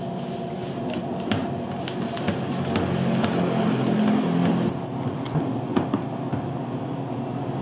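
Food-stall kitchen ambience: a steady hiss and hum with scattered sharp clinks and knocks, like utensils on cookware.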